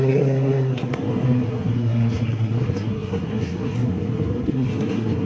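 A steady low mechanical hum of several held tones, with a few faint clicks.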